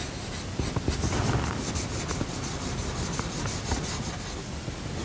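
A coloured pencil scratching across drawing paper in a quick run of short strokes, shading small curls of hair.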